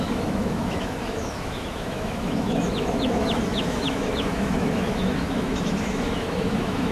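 Bulleid Battle of Britain Pacific 34053's three-cylinder steam locomotive working in the distance, a low steady rumble that swells near the end. Small birds sing over it: a couple of down-slurred whistles, then a quick run of about seven high notes in the middle.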